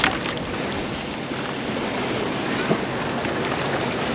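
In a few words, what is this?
plastic packet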